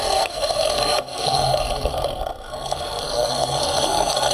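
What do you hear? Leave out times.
Motorized off-road skate running over a dirt trail: its wheels and frame rattle and scrape over a steady, wavering motor whine.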